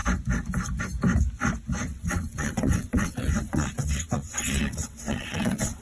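A leg being screwed by hand into an IKEA Hauga bed frame: a run of faint, quick scraping clicks, several a second, as the thread turns and tightens.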